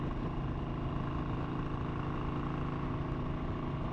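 1991 Harley-Davidson FXLR's Evolution V-twin running steadily at highway cruising speed, with wind and road noise over it.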